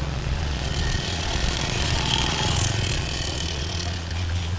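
Street traffic noise: a steady low rumble of vehicle engines, with a deeper engine hum growing louder near the end.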